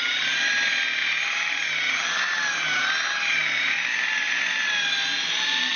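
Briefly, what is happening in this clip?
Electric rotary buffer spinning a foam polishing pad at about 1700 to 1900 RPM on a plastic headlight lens, polishing with machine polish.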